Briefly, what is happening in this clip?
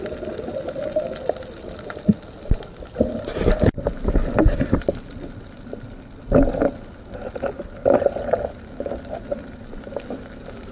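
Underwater sound from a spearfisher's camera: irregular muffled knocks and clicks from handling the speargun, spear and torch, a few of them sharper, over a low water hiss.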